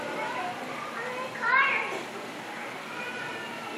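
High-pitched children's voices chattering, with one child calling out sharply about two seconds in, over a steady background hubbub.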